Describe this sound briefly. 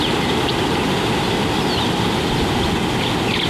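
Outdoor wildlife ambience: many short, high bird chirps scattered over a steady low background rumble.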